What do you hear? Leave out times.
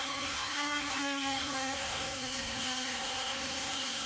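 Electric random orbital sander running on a wooden slab, a steady motor whine whose pitch dips and rises as pressure on the pad changes.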